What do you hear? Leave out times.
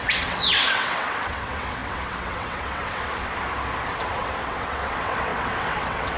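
Forest ambience: a steady high insect tone.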